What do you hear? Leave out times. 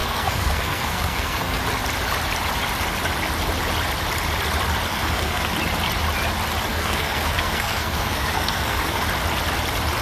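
Creek water flowing steadily over rocks.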